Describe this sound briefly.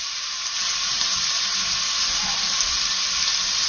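Oil with fried chili paste and garlic sizzling in a stainless steel pot under freshly added thin strips of raw chicken.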